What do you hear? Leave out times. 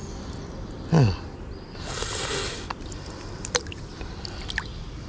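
Creek water sloshing around a landing net holding a trout being unhooked.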